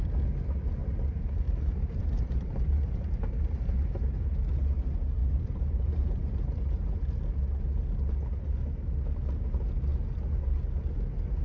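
Steady low rumble of a vehicle driving on an unpaved gravel road: tyre and road noise.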